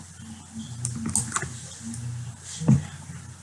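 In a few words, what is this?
computer clicks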